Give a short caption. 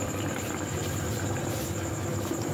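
Small electric aquarium air pump buzzing steadily.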